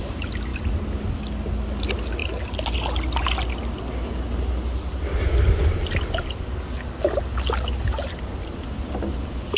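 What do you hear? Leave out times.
Kayak paddling: the paddle dipping and pulling through water with trickling and dripping, scattered light knocks, over a steady low rumble.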